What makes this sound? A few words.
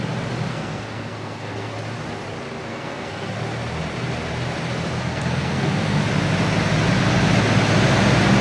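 diesel train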